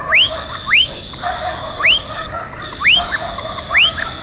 Bindastraat, Paramaribo, Suriname - dogs and frogs
dogs and frog in Paramaribo